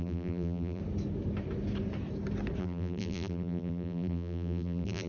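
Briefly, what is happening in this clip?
A steady low mechanical hum with a constant droning tone, over which paper and fabric sample sheets rustle and tap a few times as they are turned by hand.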